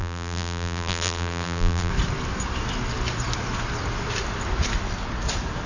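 Street ambience: a steady low rumble of distant traffic with scattered short clicks of footsteps on stone paving.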